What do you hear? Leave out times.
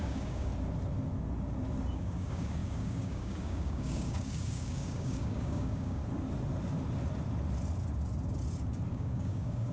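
Fishing boat's engines running with a steady low rumble.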